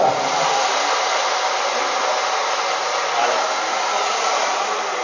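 Hair dryer blowing steadily, a loud even rush of air that cuts in just after the start.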